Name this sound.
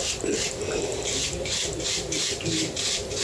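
hair grooming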